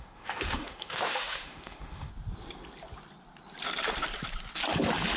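Hooked salmon thrashing and splashing at the river's surface in two bouts, the first about half a second in and a louder one from about four seconds in.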